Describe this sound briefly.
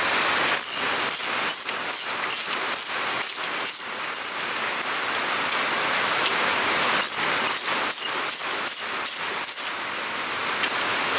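A steady rushing hiss.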